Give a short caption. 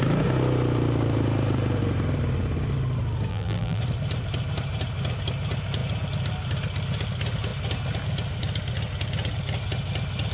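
Harley-Davidson Sportster 1200 Roadster's air-cooled V-twin coming off the throttle.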